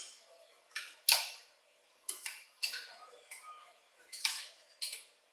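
Small magnetic balls clicking against one another as fingers press them into place on a built model: scattered sharp clicks, about eight of them, the loudest about a second in.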